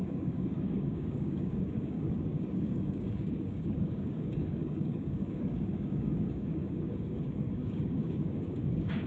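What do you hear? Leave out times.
Jet airliner's engines at takeoff thrust heard from inside the cabin.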